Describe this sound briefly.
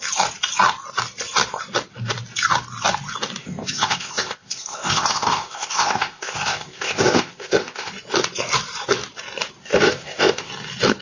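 Chunks of hard clear ice being bitten and chewed, making a dense, irregular run of sharp crunches and cracks.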